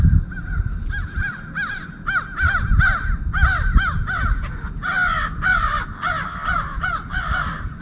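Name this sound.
blue jay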